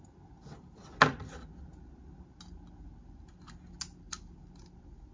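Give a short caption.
Cheburkov Small Strizh folding knife worked by hand: scattered sharp metallic clicks of the blade opening and closing against its detent and liner lock, with a few short soft rubs of hands on the handle between them. The pivot's action is being tested after the bearings were turned around.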